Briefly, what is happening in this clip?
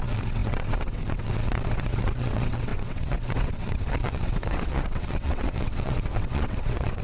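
Triumph sports car's engine running at a steady speed, a low continuous drone heard from inside the car, with wind buffeting the microphone and road noise over it.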